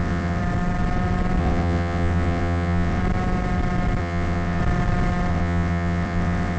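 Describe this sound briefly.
Electric motor and pusher propeller of an AXN Floater RC foam plane running at steady cruise throttle in flight, a continuous whine whose pitch drifts slightly, over a hiss of airflow.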